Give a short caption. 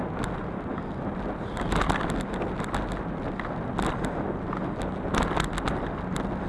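Bicycle rolling fast along a leaf-strewn dirt trail, heard from a camera on the bike: steady tyre rumble and wind on the microphone, with occasional knocks and rattles as it hits bumps.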